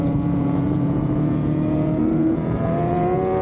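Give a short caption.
Sport bike engine heard from onboard at track speed.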